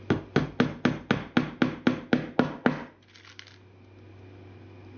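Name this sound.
hammer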